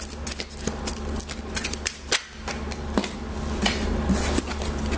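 A deck of oracle cards being shuffled by hand, the cards knocking together in a quick, irregular series of sharp clicks and taps, over a steady low hum.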